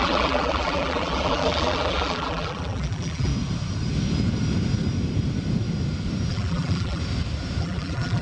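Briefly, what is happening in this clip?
Jet airliner engines on a runway, several aircraft heard in turn, running loud and steady.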